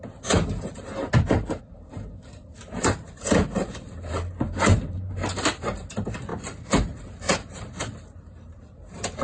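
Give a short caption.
A wooden cabinet being pried loose with a flat metal hand tool.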